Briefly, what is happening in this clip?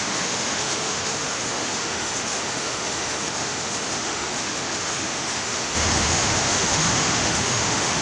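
Heavy rain pouring steadily.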